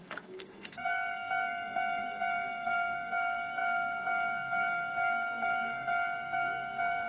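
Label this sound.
crossing bell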